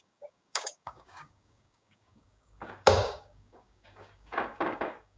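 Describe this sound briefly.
Steel-tip darts hitting a bristle dartboard.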